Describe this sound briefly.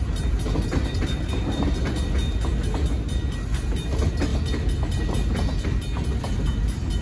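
A freight train's boxcars and a tank car rolling past at a grade crossing: a steady rumble of steel wheels on the rails, with irregular clicks as the wheels pass over rail joints.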